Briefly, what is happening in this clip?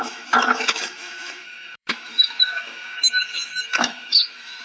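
A video's soundtrack playing through a phone's small speaker, with little bass: a steady high ringing tone under irregular sharp knocks and clatters.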